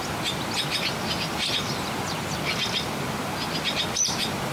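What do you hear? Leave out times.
Barn swallow nestlings calling from their mud nest. Scattered short, high chirps.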